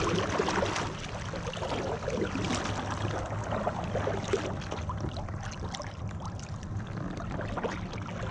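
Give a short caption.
Kayak paddle strokes.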